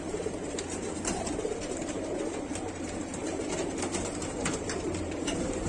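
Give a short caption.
A room full of domestic pigeons cooing continuously in an overlapping chorus, with scattered short flaps and scuffles as a bird is caught and handled.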